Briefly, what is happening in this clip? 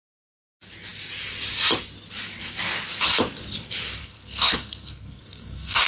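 Broad cleaver-style knife slicing tomatoes on a wooden chopping board.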